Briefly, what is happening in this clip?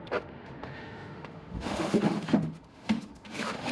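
Plastic bags and bubble wrap crinkling, with hard plastic junk and circuit boards clattering, as a gloved hand rummages through a dumpster.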